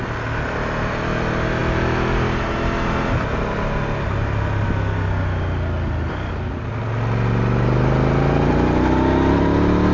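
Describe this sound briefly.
Triumph Tiger 1200 Rally Pro's inline three-cylinder engine heard from on board while riding, its revs rising and falling through the bends.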